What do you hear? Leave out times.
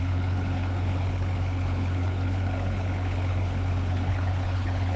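IMT 533 tractor's three-cylinder diesel engine, heard from the driver's seat.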